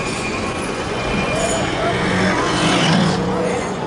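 Busy city street ambience: a steady wash of traffic with indistinct voices in the background.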